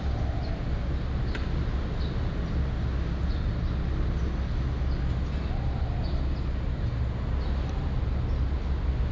Ln., Lishui St., Da’an Dist., Taipei City - Temporary park
Bird calls, traffic sound, Temporary park, The building has been removed, Buyer is temporary park, The future will cover building